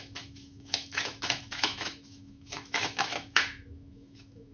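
Deck of archangel oracle cards being shuffled by hand: a quick run of crisp papery snaps, about three or four a second, that stops a little over halfway through.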